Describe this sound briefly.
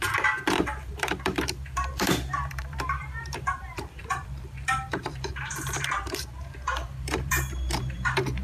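Pioneer CDJ-400 jog wheel being spun and worked back and forth by hand: a run of short, irregular rubbing and scraping strokes over a steady low hum.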